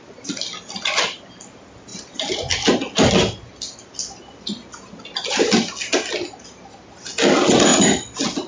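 A hand rummaging through a bag of spare bolts and hardware: loose metal parts clinking and rattling, with rustling against cardboard boxes. It comes in irregular bursts, and the loudest clatter is near the end.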